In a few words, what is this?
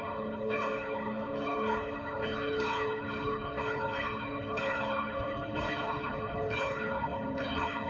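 church bell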